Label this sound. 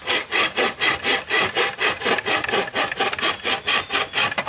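hand saw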